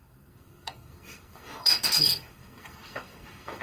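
Glass bottle of Strongbow apple cider being handled and opened, with light clinks of glass. About two seconds in comes one sharp crack with a short ringing hiss, the cap coming off.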